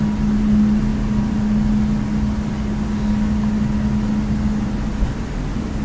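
Steady low machine hum with hiss and a faint higher whine, like a fan or appliance running in the room, with one light click right at the start.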